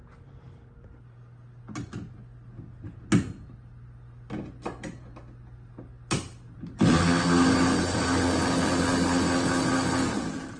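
Cordless ratchet running steadily for about three and a half seconds on a roof-strut bolt of a golf cart, backing off a nylon locking nut. Before it starts there are a few knocks as the tool is fitted onto the nut.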